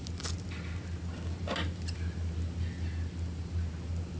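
A few soft crinkles and taps of a plastic piping bag being handled, the loudest a little under two seconds in, then a snip of scissors cutting the bag's tip near the end, over a low steady hum.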